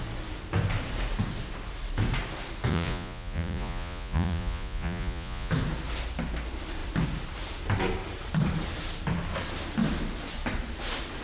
Paris soundwalks in the time of COVID-19 - Friday night walk in Paris, before curfew, in the time of COVID19: Soundwalk
"Friday night walk in Paris, before curfew, in the time of COVID19": Soundwalk
Friday, October 16th 2020: Paris is scarlett zone for COVID-19 pandemic.
One way trip walking from Cité de la Musique Concert Hall (Gerard Grisey concert), to airbnb flat. This evening will start COVID-19 curfew from midnight.
Start at 10:41 p.m. end at 11:42 p.m. duration 01:01:17
As binaural recording is suggested headphones listening.
Path is associated with synchronized GPS track recorded in the (kmz, kml, gpx) files downloadable here:
For same set of recording go to:
France métropolitaine, France